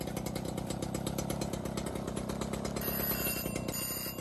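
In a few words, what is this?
moped engine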